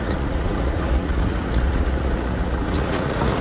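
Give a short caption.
Kubota M6040 SU tractor's four-cylinder diesel engine running steadily under load as it pulls a disc plough through wet paddy mud.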